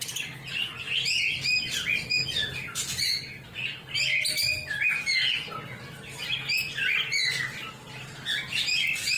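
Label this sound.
budgie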